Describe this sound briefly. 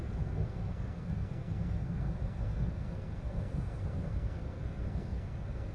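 Passenger train running along the tracks, heard from inside the car as a steady low rumble.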